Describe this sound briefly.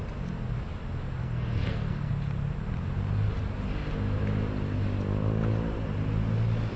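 Steady rumble of city road traffic, with a vehicle passing.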